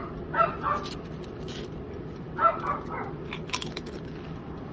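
A dog barking in short yaps, a few near the start and a few more about two and a half seconds in. Between them a wavy Pringles potato chip is crunched in the mouth, sharp crackly bites about three and a half seconds in. A steady low hum runs underneath.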